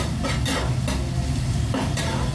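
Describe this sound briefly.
Steel spatula stirring and scraping an onion, tomato and green-chilli mixture in a small stainless steel pan, making irregular sharp metal-on-metal clinks over a light sizzle of frying.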